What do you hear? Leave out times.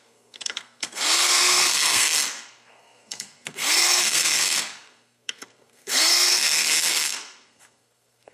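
Power drill with its clutch set low, driving valve cover bolts down in eight short runs. Each run spins up to a steady whine and stops, with a pause between bolts.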